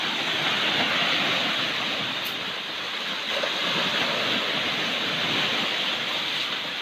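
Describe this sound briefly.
Sea waves washing onto a rocky, stony shore.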